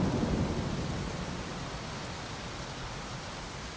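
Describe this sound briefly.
Thunderstorm.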